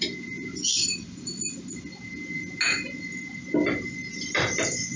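Kitchen clinks and knocks of small steel bowls, a steel spoon and an aluminium pressure cooker being handled on the cooktop, about five in all, the two heaviest knocks coming about four seconds in as the cooker is gripped by its handle. A steady low hum and a faint high whine run underneath.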